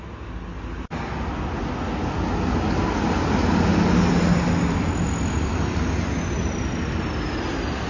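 Swaraj 855 FE tractor's three-cylinder diesel engine running as it drives up the highway, growing louder as it approaches over passing road traffic, with a thin high whine falling slowly in pitch in the second half.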